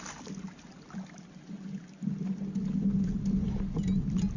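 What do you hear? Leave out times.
A hooked catfish thrashing and splashing at the water's surface beside a kayak: repeated short splashes, irregularly spaced, over a steady low hum.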